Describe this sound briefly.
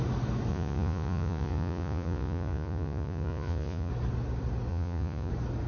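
Steady low mechanical hum and rumble of a railway station platform, with an even background hiss and no change in level.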